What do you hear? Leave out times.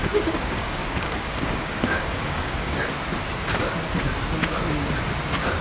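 Forest ambience.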